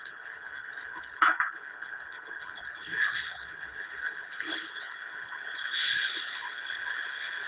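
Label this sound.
spoon in pan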